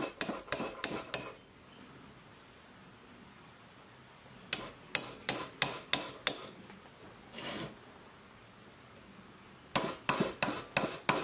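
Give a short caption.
Hammer striking a steel rod held inside a rusty electric motor housing.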